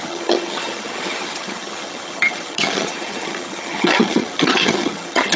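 A dog playing with a sock and a plastic bottle cap on carpet: scattered light clicks and soft knocks, with a quick run of them about four to five seconds in.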